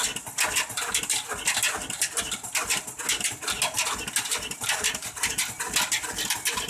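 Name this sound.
diesel engine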